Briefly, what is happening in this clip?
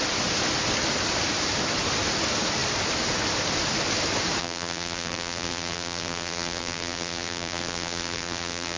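Small waterfall pouring down onto rocks into a pool: a steady, even rush of falling water.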